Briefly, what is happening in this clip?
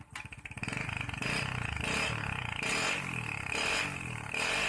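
Honda C-series single-cylinder four-stroke motorcycle engine running through an aftermarket kleper exhaust with a duck-neck header pipe, its revs rising and falling in repeated blips.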